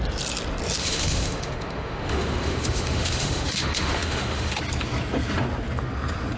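Knife blade scraping and clicking against rock and hard shells as mussels are pried off a tide-pool rock, a run of sharp clicks and short scrapes. A steady low rumble sits underneath.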